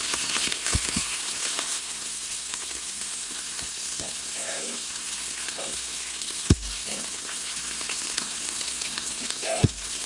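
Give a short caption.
Lemongrass, garlic and red chili paste sizzling steadily in hot oil in a frying pan. Now and then a wooden spatula knocks against the pan as it is stirred.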